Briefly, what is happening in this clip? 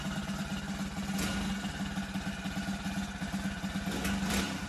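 A 49cc motorized-bicycle engine catches right away and runs at a steady idle.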